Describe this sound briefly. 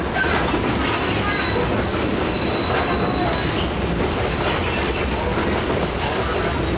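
Electric trolley car (streetcar) running along its track, heard from inside the car: a steady rumble and rattle of wheels and body.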